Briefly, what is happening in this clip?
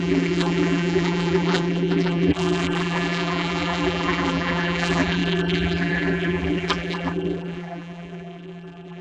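A tractor-trailer's diesel engine idling steadily.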